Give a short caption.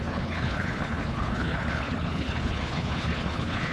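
Crows cawing.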